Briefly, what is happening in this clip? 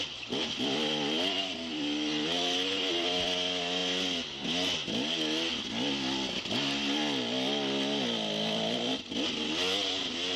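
KTM 250 EXC two-stroke enduro motorcycle engine heard on board, its revs rising and falling constantly as the rider works the throttle and gears, with brief dips where the throttle closes. A steady high hiss runs under the engine.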